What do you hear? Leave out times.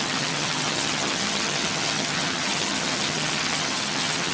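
Steady rushing of a waterfall's white water churning through a rocky gorge pool, an unbroken even noise with no separate splashes.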